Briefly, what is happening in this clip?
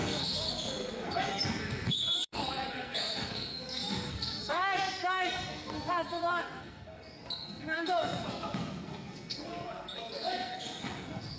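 Live indoor basketball play on a hardwood gym court: the ball bouncing, sneakers squeaking, and players shouting to each other, all echoing in the hall.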